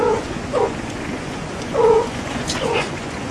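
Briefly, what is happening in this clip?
Cats meowing.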